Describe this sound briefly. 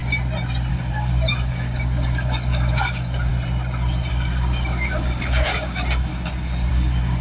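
Diesel engine of a Tata Hitachi backhoe loader running steadily under work, with the clatter of crushed stone as the front bucket scoops from the pile and tips into a truck.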